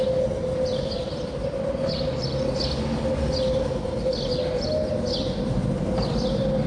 Soundscapes > Urban
Tarragona 14 May 2024 pigeons birds cars
Birds cooing, tweeting in more quiet outdoor ambience. Vehicles are heard in distance and sometimes closer. Recording device: Samsung smartphone.